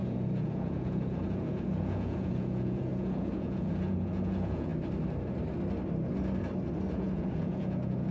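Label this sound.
elevator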